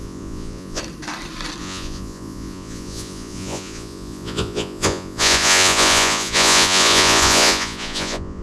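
Plastic bread bag crinkling and rustling for about three seconds as gloved hands handle it. It is preceded by a few light clicks and knocks of kitchen utensils.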